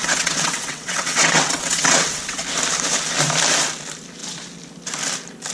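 Paper shipping mailer being torn open and handled, with dense, irregular crinkling and tearing of paper that eases off about four seconds in.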